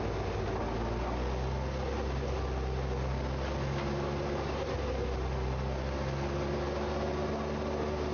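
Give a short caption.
Race car's engine heard from inside the stripped, roll-caged cabin, running at fairly steady revs whose pitch steps a few times, with a couple of sharp clicks.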